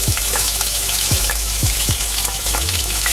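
Chopped ginger, garlic, green chillies and sliced shallots sizzling in hot oil in a nonstick wok, a steady hiss, with a wooden spatula stirring and scraping the pan. The sizzle grows a little louder near the end as more of the onion hits the oil.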